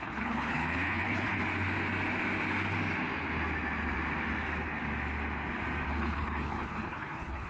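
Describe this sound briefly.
Wheel loader's diesel engine running under load while working a silage pile, its note rising and falling as it works.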